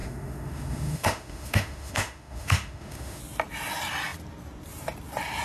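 Chef's knife cutting raw chicken breast on a cutting board. Four sharp knocks come close together in the first half, then the blade draws through the meat in rasping slicing strokes.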